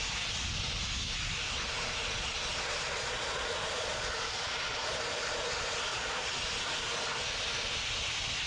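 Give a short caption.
Sandblasting nozzle hissing steadily as a jet of compressed air and abrasive strips rust and paint from a lorry's wheel.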